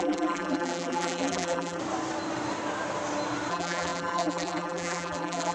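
Shopping-mall ambience: a steady hubbub of indistinct voices over a continuous background rumble and hum.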